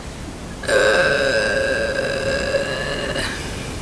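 A long burp, starting about a second in and held for about two and a half seconds.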